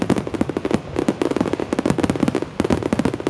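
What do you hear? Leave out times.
Fireworks finale barrage.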